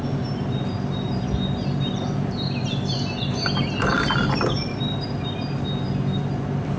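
Chocolate pieces tipped from a ceramic bowl into a pan of warm milk: one soft knock and splash about halfway through, with a few faint high squeaks around it. A faint steady low hum runs underneath.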